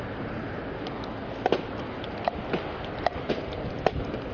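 Trek EX5 mountain bike rolling along a paved path, a steady rush of tyre and wind noise. A string of sharp clicks and rattles comes from the bike jolting over bumps, several in quick succession from about one and a half seconds in.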